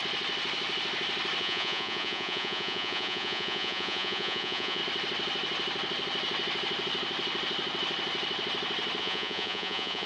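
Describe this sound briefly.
Large belt-driven sawmill band saw running steadily, its machinery giving an even drone with a steady high-pitched tone on top.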